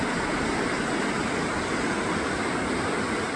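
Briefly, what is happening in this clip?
Steady, loud rushing noise with no distinct tones.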